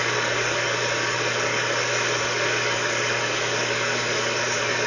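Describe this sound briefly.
Steady low hum with an even hiss over it, unchanging throughout: room tone from running equipment.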